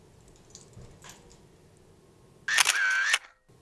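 Camera shutter sound, loud and under a second long, near the end, marking a snapshot taken for a thumbnail. A few faint handling noises come before it.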